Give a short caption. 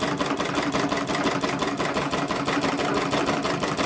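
A 1911 New Home Improved Home Companion treadle sewing machine stitching a seam through cotton fabric.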